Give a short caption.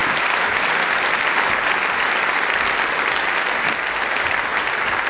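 Audience applauding steadily.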